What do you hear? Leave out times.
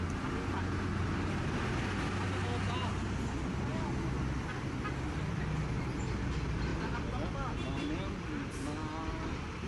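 Steady low drone of street traffic and a nearby vehicle engine, with indistinct voices of people talking.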